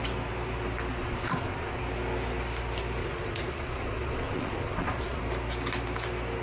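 Scissors snipping through thin card paper: a scattering of short, sharp snips and clicks, the loudest about a second in. A steady low air-conditioner hum runs underneath.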